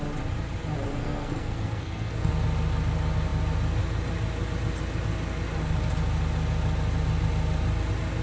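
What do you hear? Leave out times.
IMT 549 DV tractor's diesel engine running.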